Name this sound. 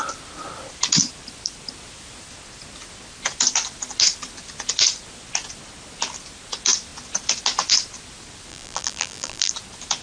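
computer keyboard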